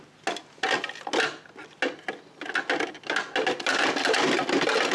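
Hard plastic toy trucks and bins being handled: separate clicks and knocks at first, thickening into a dense clatter in the second half.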